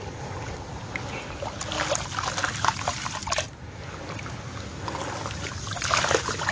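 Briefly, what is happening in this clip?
Wet sand-cement chunks crumbling in the hands and dropping into a tub of water: gritty crunching with water trickling and splashing, in repeated bursts.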